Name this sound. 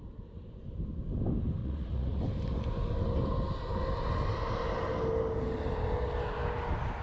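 engine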